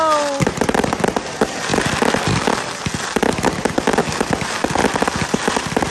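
Aerial fireworks crackling and popping in rapid, irregular bursts as shells break into crackling stars, with a short tone that falls in pitch right at the start.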